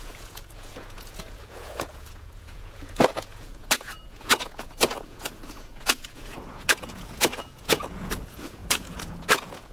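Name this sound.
chopping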